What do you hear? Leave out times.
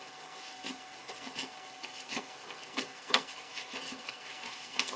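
Knitting needles clicking and tapping irregularly, with yarn rubbing, as stitches are purled by hand.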